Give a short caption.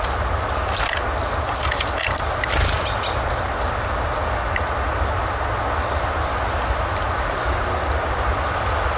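Eurasian nuthatch pecking at sunflower seeds on a wooden feeder tray: irregular sharp taps and knocks, in clusters.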